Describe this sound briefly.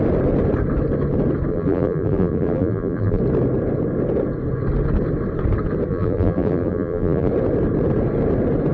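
A vehicle engine running steadily as it drives along a rough dirt road, mixed with heavy wind rumble on the microphone.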